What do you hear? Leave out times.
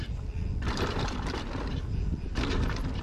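Mountain bike riding fast down dry, rocky dirt singletrack: tyres crunching over dirt and stones, the bike knocking and rattling over bumps all the way, over a steady low rumble.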